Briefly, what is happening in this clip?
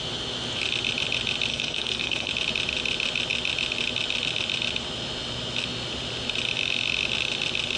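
An opened hard disk drive running.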